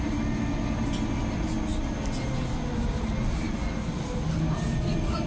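Solaris Urbino 12 city bus heard from inside the cabin while driving: a steady engine and road rumble with faint steady whine tones and a few light rattles.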